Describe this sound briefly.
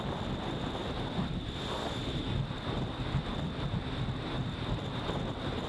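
Wind rushing over the microphone and a Honda CBR250R's single-cylinder engine running hard at high speed, steady in level.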